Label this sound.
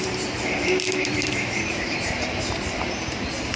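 plant peeling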